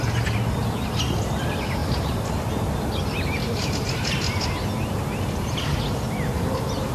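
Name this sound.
birds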